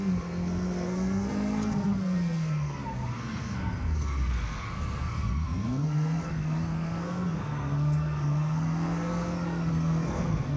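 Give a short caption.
Nissan 240SX (S13) engine revving hard in quick rises and falls as the car is held in a drift.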